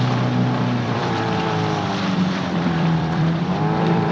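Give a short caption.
Outboard motor of a coaching launch running steadily.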